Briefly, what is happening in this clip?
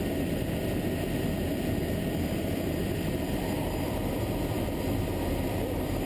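Helicopter in steady flight heard from inside its cabin: constant engine and rotor noise, even in level throughout.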